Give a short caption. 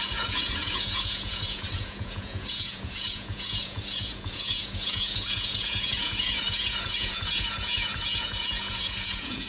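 Steel knife blade scraping back and forth on a wet 500-grit Shapton Glass whetstone in quick strokes during sharpening.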